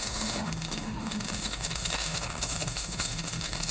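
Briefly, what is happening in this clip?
Bank coin-counting machine running as quarters pour through its perforated tray, a dense, continuous rattle and clinking of coins over the steady hum of its motor.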